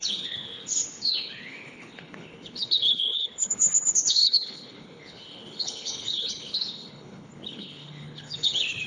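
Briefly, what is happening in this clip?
Garden songbirds twittering.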